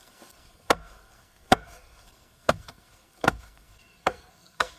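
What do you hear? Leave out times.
Wood struck hard and repeatedly with a hand tool.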